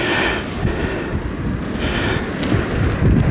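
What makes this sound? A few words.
wind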